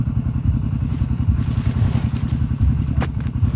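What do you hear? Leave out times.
A small engine running steadily close by.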